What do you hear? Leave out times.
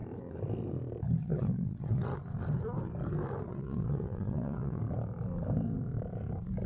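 A pride of lions growling and snarling as they squabble over a kill, several animals at once, loud and continuous.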